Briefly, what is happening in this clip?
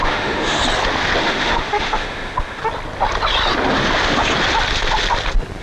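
A chicken squawks briefly.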